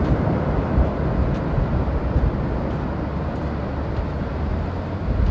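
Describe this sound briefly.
Ocean surf breaking and washing up a beach.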